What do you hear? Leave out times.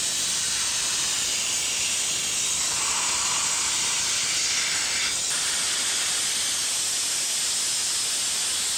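Dry ice blaster firing pellets on compressed air against the bare alloy castings of a Lamborghini Countach V12 engine.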